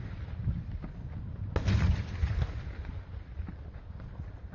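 Daytime fireworks shells bursting: one sharp bang about two seconds in, trailing off into a rumbling echo, over a steady low rumble of other bursts.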